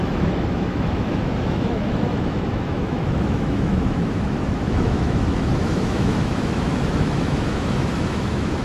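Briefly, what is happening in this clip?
Sea surf washing and breaking against the rocks, a loud steady rush of water with wind on the microphone.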